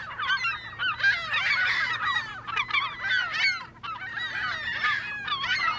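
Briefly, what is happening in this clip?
Many gulls calling over one another at once, a dense, continuous clamour of overlapping calls with no real break.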